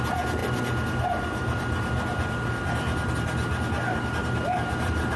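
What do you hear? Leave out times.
Coloured pencil scratching faintly on paper as it shades, in many small strokes over a steady low hum.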